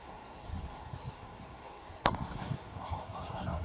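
A single sharp crack of a cricket bat striking the ball, about one and a half seconds in. A brief shouted call follows near the end.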